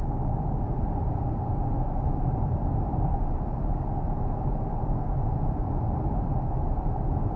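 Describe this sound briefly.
Steady road and wind noise heard inside the cabin of a Kia Optima plug-in hybrid driving at highway speed, mostly a low rumble from the tyres.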